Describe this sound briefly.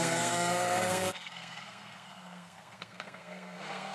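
Rally car engines at full attack on a gravel stage.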